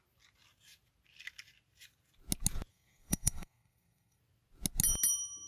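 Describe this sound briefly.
Dry twigs and brushwood snapping, crackling and rustling as they are broken and stuffed into a clay stove, with scattered sharp cracks.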